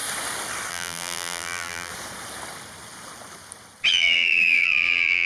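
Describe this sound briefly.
A crow cawing faintly now and then over a steady hiss.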